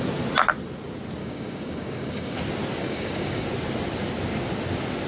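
Steady rush of a shallow rocky stream, with a loud, sharp double chirp about half a second in.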